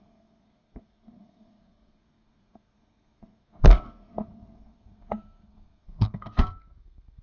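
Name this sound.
shotgun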